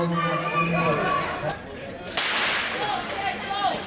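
Starting gun fired once at the start of a short-track speedskating race, a single sharp crack about two seconds in that echoes around the ice rink. Voices go on around it.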